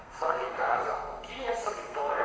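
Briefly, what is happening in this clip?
Speech only: a reporter's question, quieter than the coach's own voice.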